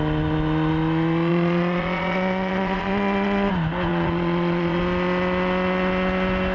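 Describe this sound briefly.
Sport motorcycle engine at speed on a racetrack, heard from the bike itself with wind rush on the microphone.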